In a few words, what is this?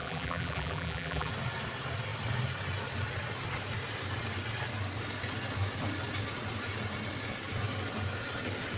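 hum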